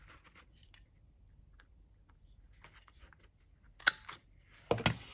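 Scrapbook paper being handled and lined up by hand: faint rustling, then a sharp click about three and a half seconds in and a few louder clicks and knocks about a second later.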